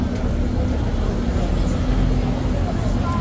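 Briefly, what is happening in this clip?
Steady low rumble of city road traffic.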